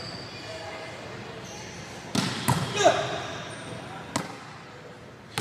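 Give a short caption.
Scattered thuds and slaps on a gym's sports-court floor, each ringing on in the large hall.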